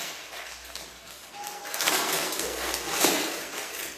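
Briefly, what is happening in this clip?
Small glass spice jars clinking and knocking on a glass tabletop, with brief ringing from the glass, while plastic spice packets rustle as powder is poured into the jars.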